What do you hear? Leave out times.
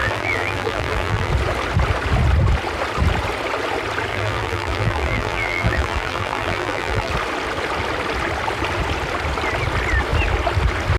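Steady outdoor rushing noise of wind on the microphone and lake water, with irregular low buffeting and a few short bird chirps.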